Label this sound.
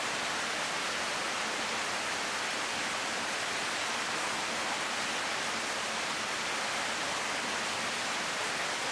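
running water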